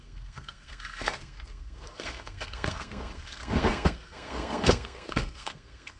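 Movement noise from a person squeezing through a narrow rock crevice: scuffing footsteps, clothing and backpack rustle, and the camera rubbing and knocking against the rock, in irregular scrapes and bumps, the loudest about three and a half and four and a half seconds in.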